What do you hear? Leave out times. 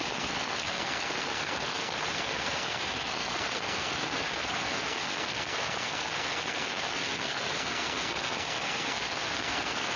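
Steady rain falling on leaves, bamboo and muddy ground.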